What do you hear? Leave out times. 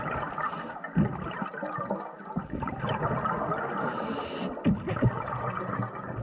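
Scuba diver breathing underwater through a regulator: short hissing inhalations and longer bubbling exhalations.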